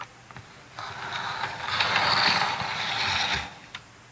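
Bachmann HO scale model diesel locomotive running along the track, a whirring rattle of its motor and wheels that swells for about two seconds as it passes close, then fades. A few faint clicks come before and after it.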